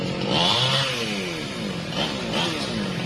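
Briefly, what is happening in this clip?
New West 628 two-stroke chainsaw revved in short bursts, each climbing and falling in pitch, idling between them. The last few revs are only brief blips.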